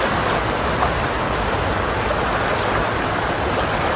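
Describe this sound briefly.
Fast mountain river rushing: a loud, steady, unbroken roar of water.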